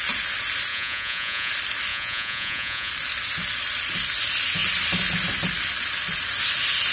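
Thin slices of soy-and-egg-dredged beef sizzling steadily as they fry in a hot frying pan.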